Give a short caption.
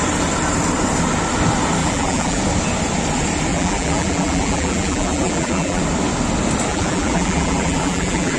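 Steady outdoor city background noise with a low traffic rumble and no distinct events.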